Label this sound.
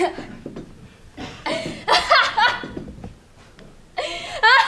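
laughter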